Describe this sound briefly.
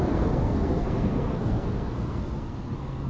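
Small ocean waves breaking and washing up a sandy beach.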